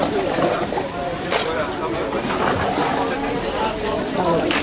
L'Aigle, France - Marché de l'Aigle 3
Ambiance au marché de l'Aigle, Zoom H6 et micros Neumann